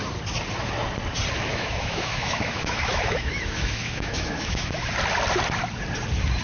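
Small ripples lapping on a sandy shore in shallow water, swelling and fading every second or two, with a few sharp clicks scattered through.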